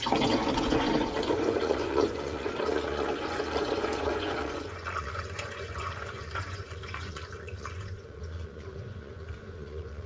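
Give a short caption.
Apple mead running out of a siphon tube into a plastic funnel with a mesh sieve, a steady trickle and splash of liquid filling the vessel below as the brew is racked off its sediment.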